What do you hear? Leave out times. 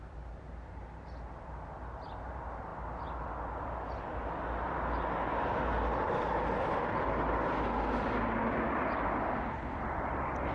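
Airbus A319 jet engines at taxi power as the airliner rolls slowly after landing.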